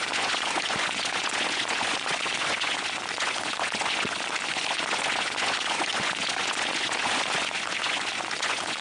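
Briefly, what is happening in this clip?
Steady heavy rain falling on open water and on close surfaces around the microphone, a dense hiss threaded with many sharp individual drop ticks.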